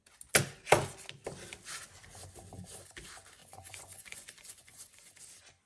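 Paper being handled on a tabletop: two sharp, short sounds about half a second in, then soft, scattered rustling and rubbing of paper.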